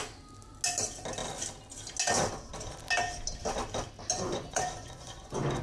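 Steel spoon scraping and clinking against a metal pot while stirring dried fish that is being roasted dry, without oil. It comes as a run of irregular sharp scrapes and knocks, starting about half a second in.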